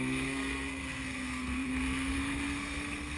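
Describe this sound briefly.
Yamaha YZF600R Thundercat's inline-four engine running under way.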